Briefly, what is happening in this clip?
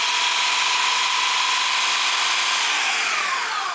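Countertop blender motor running at full speed, chopping whole cranberries, oranges and sugar into sauce.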